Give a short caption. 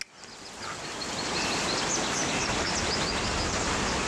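Outdoor field ambience.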